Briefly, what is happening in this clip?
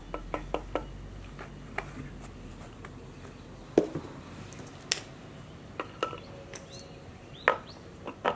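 Scattered light clicks and knocks of hard plastic being handled at a brush cutter's fuel tank, a few louder knocks among them, ending with the tank cap being fitted on.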